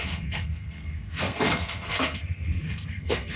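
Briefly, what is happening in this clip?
Irregular knocks and rustling over a steady low hum.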